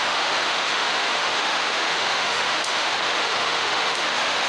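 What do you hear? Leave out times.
Steady rain falling on a tent tarp, an even hiss with many scattered drops pattering on the fabric.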